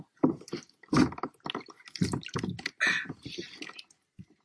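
Water splashing and dripping as a landing net scoops a caught flathead and is lifted out of the water beside a kayak, in short irregular splashes that thin out near the end.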